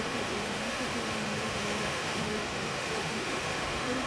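Anar (ground fountain firework) spraying sparks, a loud, steady hiss.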